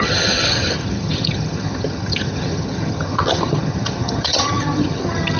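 Close-up eating sounds of curried pangasius (patin) fish head eaten by hand: wet squishing as fingers pull the flesh apart, then chewing and sucking on the meat and bones with several sharp smacks, the loudest about four seconds in.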